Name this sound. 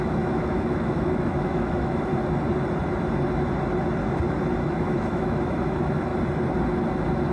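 airliner cabin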